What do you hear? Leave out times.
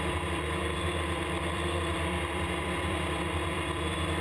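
Hexacopter's six electric motors and propellers running in flight: a loud, steady hum of several tones at once, picked up by a camera mounted rigidly on the multirotor's frame.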